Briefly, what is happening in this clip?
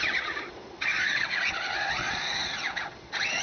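Brushless 2400KV Turnigy four-pole motor of a Traxxas Summit RC truck on a 4S LiPo, whining high and gliding up and down in pitch as the throttle is worked. The whine drops out briefly a few times. Several sharp knocks are heard as the truck lands jumps.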